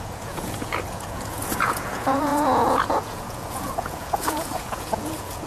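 A flock of chickens clucking softly while they peck at cantaloupe, with scattered light pecking clicks. About halfway through, one hen gives a louder, drawn-out call of about a second.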